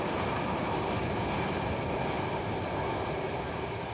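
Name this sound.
freight train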